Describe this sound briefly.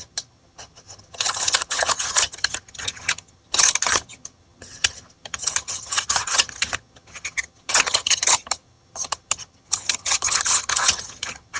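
Foil-wrapped trading card packs crinkling and rustling as they are handled, with cardboard from the box tray scraping and sliding, in short irregular bursts.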